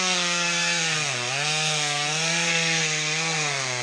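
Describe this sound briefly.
A Stihl MS 193T two-stroke top-handle chainsaw cutting a limb.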